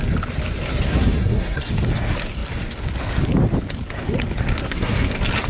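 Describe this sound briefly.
Wind buffeting the microphone: a low rumble that swells and fades irregularly, with a few faint ticks.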